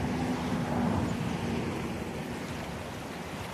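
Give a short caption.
Fast-flowing Murray River floodwater rushing and churning around submerged trees: a steady rush of water.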